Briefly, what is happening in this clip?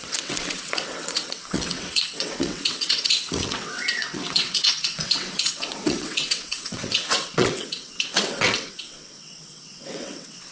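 Irregular footsteps, scuffs and knocks while moving through a small room.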